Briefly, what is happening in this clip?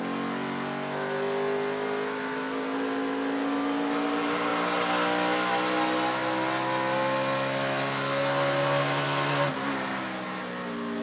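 NASCAR Camping World Truck Series race truck's V8 engine heard from onboard, rising in pitch under full throttle down a straight.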